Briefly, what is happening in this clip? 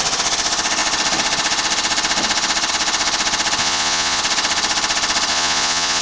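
Washing machine with a brick tumbling in its drum: a steady motor whine under rapid, hard banging.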